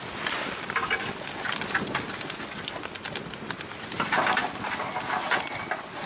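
Dry twigs rustling and snapping as a bundle is pushed onto a campfire, with the fire crackling in short irregular clicks; the rustling is heaviest about four and a half seconds in.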